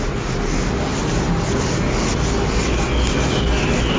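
Whiteboard eraser rubbing across a whiteboard in repeated back-and-forth wiping strokes.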